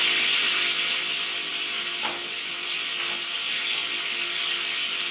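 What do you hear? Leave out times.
Sliding table panel saw running without cutting: a steady whir and airy hiss.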